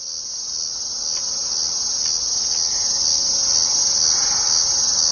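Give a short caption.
Hadoa duryi cicada singing.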